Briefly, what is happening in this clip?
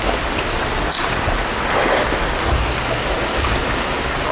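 Close-miked chewing of beef stew and rice, with scattered short wet mouth clicks and smacks.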